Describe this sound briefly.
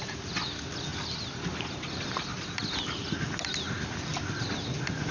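Hoofbeats of a ridden horse on a sand arena, faint and muffled.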